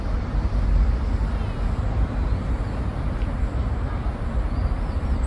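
Steady low outdoor rumble with no single clear source, and a few faint high chirps near the end.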